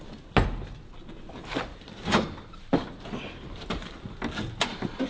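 A series of irregular knocks and thumps, about six in five seconds, the loudest one about half a second in.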